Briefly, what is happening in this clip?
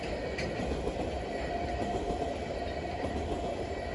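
Freight train tank cars rolling past: a steady rumble and clatter of steel wheels on the rails. A thin, steady ringing tone rides over it, with scattered faint clicks.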